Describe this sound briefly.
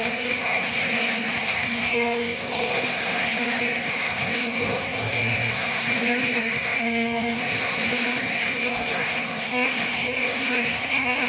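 Random orbital sander running with a constant whine, its pad rubbing over the primed surface of a car fender.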